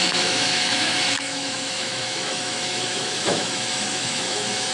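Electric hair clippers running with a steady buzz, with a sharp click at about one and a half seconds in, after which the buzz is a little quieter.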